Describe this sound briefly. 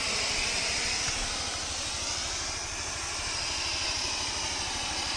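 Steady hiss of a high-pressure hand spray gun jetting fine chemical mist, its tone drifting up and down as the jet is swept through the branches. An engine, the HTP sprayer's 5 hp diesel, runs underneath.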